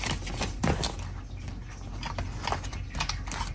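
Paper sticker sheets handled and slid into clear plastic photo-sleeve pages of an A5 ring binder: faint rustling with a few short taps, the loudest about a second in.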